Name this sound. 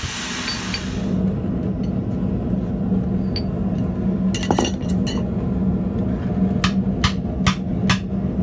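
hammer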